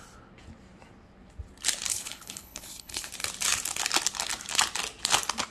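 Foil Yu-Gi-Oh! booster pack wrapper crinkling and tearing as the pack is torn open, starting about two seconds in with a dense run of crackles.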